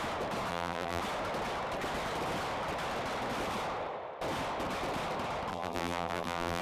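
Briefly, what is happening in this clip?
Many pistols firing at once along a firing line, the shots overlapping into a dense, continuous crackle of gunfire.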